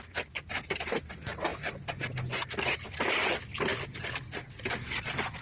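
A steel shovel stirring cement and red colour powder into water in a metal mixing pan: quick scraping and wet slapping strokes, with one sharp knock about half a second in.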